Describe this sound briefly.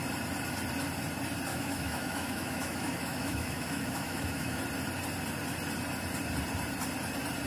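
Steady background machine hum and hiss, even in level throughout, with a few faint steady tones in it.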